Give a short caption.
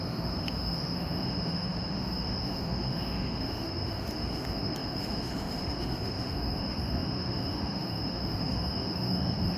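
Steady high-pitched insect trill running without a break.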